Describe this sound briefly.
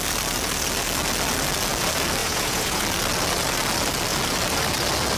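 Great Lakes biplane's piston engine and propeller running steadily, heard as a loud, unbroken rush mixed with heavy wind blast over the exposed microphone as the plane descends to the runway.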